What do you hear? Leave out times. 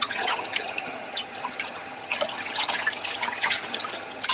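Water splashing and dripping in irregular clusters as hands work skeins of salmon roe in a bowl of water, rubbing the eggs loose from the membrane.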